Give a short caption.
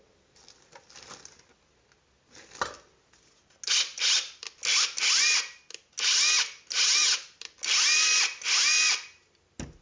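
Small cordless impact driver's electric motor run in about six short trigger bursts, whirring up and winding down each time. Before that, faint ticks and clicks of a hand screwdriver and small screws.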